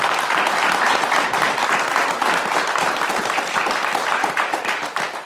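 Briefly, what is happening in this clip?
Studio audience applauding.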